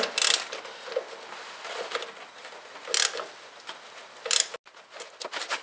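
Socket ratchet loosening the nut on a snowmobile's idler wheel support block: scattered metal clicks and scrapes, then a quick run of ratchet clicks near the end.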